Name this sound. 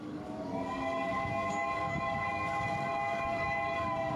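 steam whistle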